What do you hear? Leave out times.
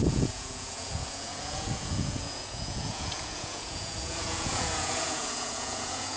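MikroKopter quadrocopter's four brushless electric motors and propellers whining in flight, the pitch rising and falling over and over as the motors speed up and slow down to steer and hold it in the air. Short low rumbles come and go underneath.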